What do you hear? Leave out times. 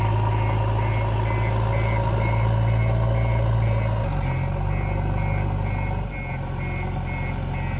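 JCB 3DX backhoe loader's diesel engine running steadily.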